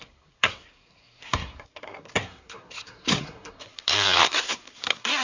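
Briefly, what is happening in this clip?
Standing seam metal roof panel banging and thunking as it is pressed and snapped into place along its seam.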